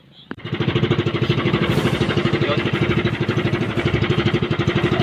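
A small boat engine starts up about half a second in. It quickly settles into a loud, steady run with a rapid, regular beat.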